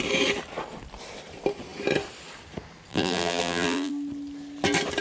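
Metal D-handle shovel clinking and scraping on an asphalt driveway, with a long loud scrape about two and a half seconds in, followed by a steady low tone for about a second.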